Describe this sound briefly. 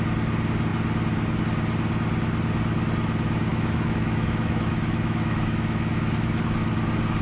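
Diesel engine of a HOWO 10-wheeler dump truck idling steadily, an even low drone.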